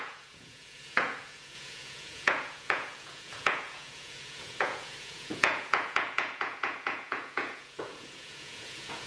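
Kitchen knife chopping a courgette on a wooden chopping board: single cuts about a second apart, then a quick run of about a dozen chops, some six a second, a little after halfway. Under it, the faint sizzle of onion, celery and carrot frying in a pan.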